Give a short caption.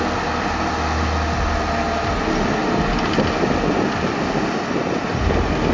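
John Deere 8295R tractor's six-cylinder diesel engine running steadily under load, pulling a ten-furrow Lemken reversible plough through the soil, with a dense rumble of turning earth and implement noise.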